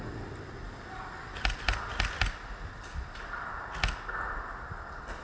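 Airsoft gunfire: four sharp cracks in quick succession about two seconds in, and one more about four seconds in, over steady background noise.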